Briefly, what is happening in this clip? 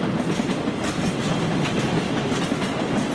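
Freight train's container flat wagons rolling past close by, a steady rumble of wheels on rail with frequent clicks and clatter.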